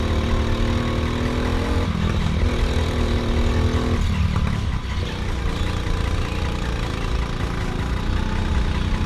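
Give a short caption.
Go-kart motor heard from onboard as the kart laps.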